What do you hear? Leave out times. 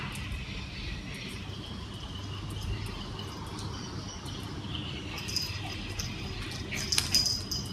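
A small poodle tugging and carrying a plush duck toy on a stone tile floor: faint scuffing and scattered light clicks.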